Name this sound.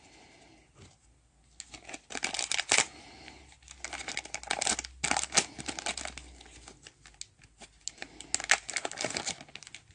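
booster pack wrapper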